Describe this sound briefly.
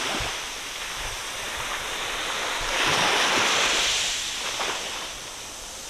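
Small sea waves breaking and washing up onto a sandy beach.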